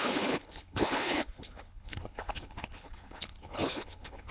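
A person slurping up a mouthful of noodles in two loud slurps about a second apart, then chewing, with another short slurp near the end.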